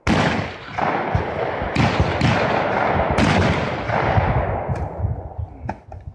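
Shotguns firing at clay targets in a rapid, overlapping series of shots, about half a dozen in the first four seconds, each one echoing away. A few fainter shots follow before it dies down near the end.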